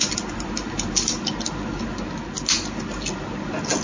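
Plastic and diecast parts of a Diaclone Dia-Battles combining-robot toy clicking as the jets are handled and fitted. There are a few separate sharp clicks, the loudest about two-thirds of the way in.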